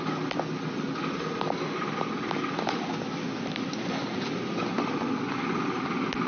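Steady low background hum, with a few sharp clicks scattered through it. The loudest click comes under half a second in and another about six seconds in.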